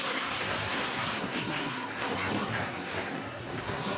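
Bowling alley din: bowling balls rolling down the lanes and the alley's pin machinery, a steady, dense rumble that eases slightly near the end.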